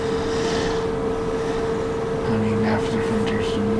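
A loud, steady hum on one unchanging pitch, with a low, muffled voice coming in about halfway through.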